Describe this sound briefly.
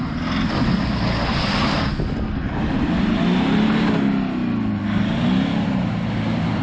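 Toyota Land Cruiser bogged in deep mud, its engine revving up and down over and over as the wheels spin in the muck without getting it out.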